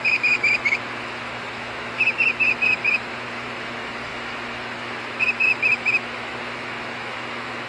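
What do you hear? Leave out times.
Osprey calling.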